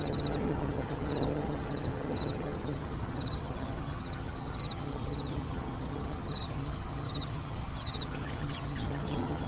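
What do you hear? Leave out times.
Crickets chirring in a steady high trill.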